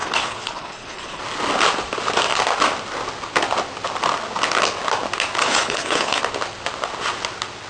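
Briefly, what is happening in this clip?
A dog chewing and tugging at a plush toy and its wrapping, making irregular crinkling and crackling with scattered sharp snaps.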